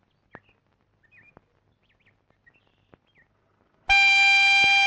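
A vehicle horn sounds one steady blast of just over a second, near the end. Before it, faint bird chirps.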